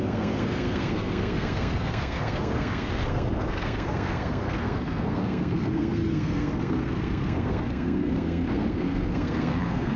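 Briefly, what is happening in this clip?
Kawasaki motocross bike engine running hard around a dirt track, its pitch rising and falling again and again as the throttle is opened and closed through the corners, jumps and gear changes.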